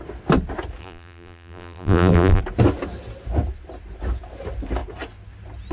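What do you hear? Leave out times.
Hard plastic HVAC heater box knocking, clicking and scraping against the dash frame and firewall as it is worked into line.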